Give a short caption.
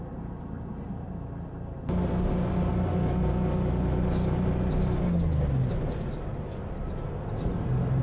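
City bus engine running, heard from inside the passenger cabin.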